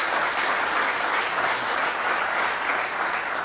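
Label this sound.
applause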